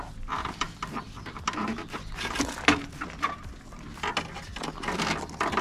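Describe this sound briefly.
Plastic side cover of a compact tractor's engine bay being pried and pulled off by hand: a run of clicks, knocks and scrapes as the panel and its clips come loose.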